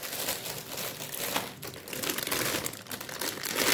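Bubble wrap and a clear plastic bag crinkling and rustling irregularly as hands unwrap and lift out a plastic toy mask.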